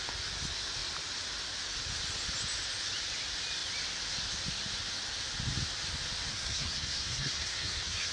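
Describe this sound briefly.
Steady outdoor evening ambience: an even high hiss with a few faint bird calls and occasional low thumps.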